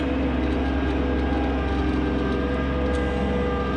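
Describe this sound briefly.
Mahindra 1626 compact tractor's three-cylinder diesel engine running steadily as the tractor drives along, heard close up from the operator's seat.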